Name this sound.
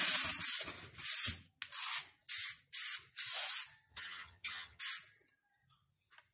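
spray bottle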